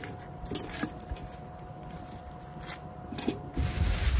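Kitchen knife cutting an onion on a small cutting board: faint, scattered cuts and taps. A low rumble comes in near the end.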